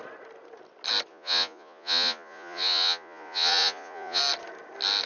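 JACK sewing machine stitching in short stop-start runs, about eight brief whirring bursts of well under a second each, as a zip tape is eased round a corner between runs.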